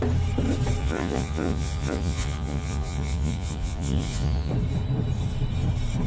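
Grooved wooden rolling pin rolling out a momo wrapper on a plastic cutting board: a rhythmic rubbing rasp, with about five light knocks in the first two seconds.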